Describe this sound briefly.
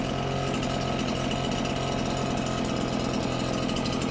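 Redmax EBZ8500 backpack blower's two-stroke engine being pull-started after long disuse: two short bursts on the starter cord.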